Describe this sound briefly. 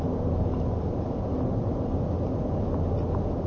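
Steady road and engine noise heard inside the cabin of a car moving at speed: an even low rumble with no changes.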